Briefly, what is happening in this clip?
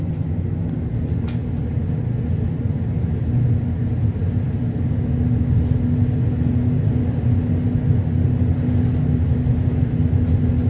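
Inside a high-speed passenger elevator car climbing its shaft: a steady low rumble that grows a little louder as the car goes up.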